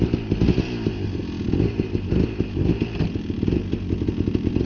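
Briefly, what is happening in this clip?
Honda TRX250R quad's two-stroke engine being revved up and down over and over.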